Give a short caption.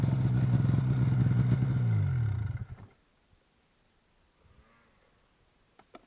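Snowmobile engine coming in from a distance and growing loud as the sled nears, its pitch rising and falling with the throttle.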